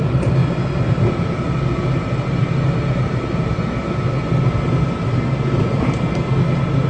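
Steady mechanical drone of running air-conditioning equipment: a low hum with a steady high whine above it, and a few faint clicks.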